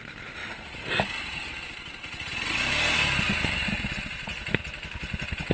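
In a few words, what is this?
motorcycle engine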